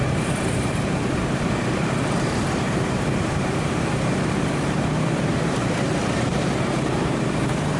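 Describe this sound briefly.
Motorcycle engine running steadily at cruising speed, heard with a steady hum under road and wind noise on the microphone.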